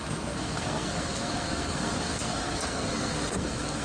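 Steady hum of an idling car engine, with a few faint clicks in the second half.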